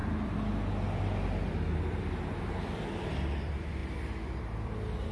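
Road traffic noise: a steady low engine rumble and hum, with a wash of sound that grows a little around the middle, like a vehicle going by.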